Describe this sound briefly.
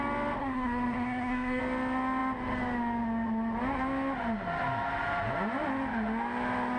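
Toyota AE86 drift car's engine heard from inside the cabin, held at high revs, its pitch rising and falling as the driver works the throttle.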